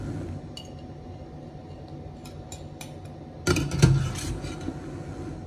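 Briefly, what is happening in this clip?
Kitchen tap spraying water onto leafy greens in a stainless steel sink.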